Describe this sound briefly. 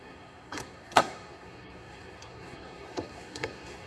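Parts of a SeaStar tilt hydraulic steering helm clicking and knocking as they are fitted together by hand: a handful of short, sharp clicks.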